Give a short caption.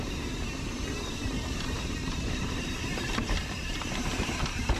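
Mountain bike riding fast down dirt singletrack: steady wind rush on the microphone and knobby tyres rumbling over the trail, with occasional sharp rattles from the bike over bumps.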